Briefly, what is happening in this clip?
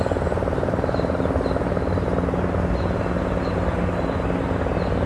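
Steady drone of a helicopter's rotor and engine, with a fine rapid beat to it, and faint short high chirps above it.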